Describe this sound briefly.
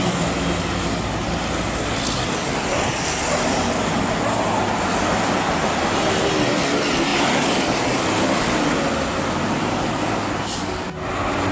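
Heavy diesel tractor-trailers and cars passing close by on a highway: engine drone over constant tyre and road noise.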